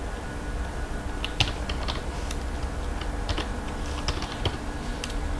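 Typing on a computer keyboard: scattered, irregular key clicks as a terminal command is entered, over a steady low hum.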